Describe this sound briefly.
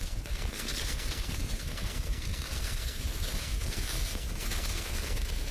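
Mountain bike riding fast down a dirt singletrack, heard from a camera on the rider: heavy wind rumble on the microphone over the steady noise of tyres rolling through leaf-covered dirt, with frequent knocks and rattles as the bike jolts over bumps.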